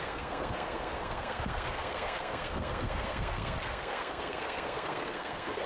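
River water rushing and splashing close by, with wind buffeting the microphone in uneven low gusts.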